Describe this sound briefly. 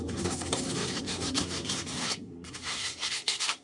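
Sandpaper on a hand sanding pad rubbing over a walnut cutting board in irregular back-and-forth rasping strokes.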